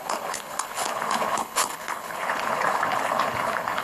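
One person's hands clapping close to the microphone, about nine sharp claps over two seconds, with fainter applause from a crowd joining in and then fading away.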